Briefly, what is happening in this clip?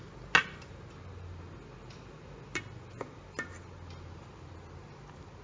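A few light metallic taps and clicks.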